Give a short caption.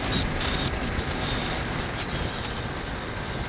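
Electric motor and propeller of a radio-controlled model plane, heard from its onboard camera as a steady hum under heavy wind rush.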